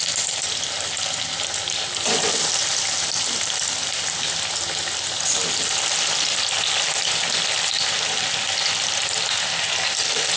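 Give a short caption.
Breadcrumb-coated potato cheese balls deep-frying in hot oil: a steady sizzle with fine crackles.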